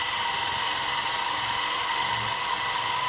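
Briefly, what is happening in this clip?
Wood lathe running with a turning tool cutting the small spinning maple spindle: a few light clicks.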